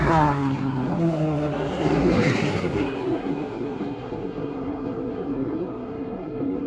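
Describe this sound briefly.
Race cars passing at speed close by, one after another, each engine note dropping in pitch as the car goes past. Gear changes are heard between the passes.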